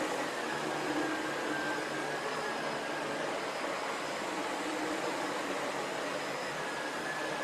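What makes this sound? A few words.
vacuum cleaner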